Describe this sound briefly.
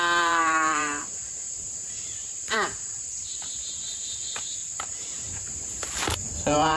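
A voice holding two long, slightly falling notes.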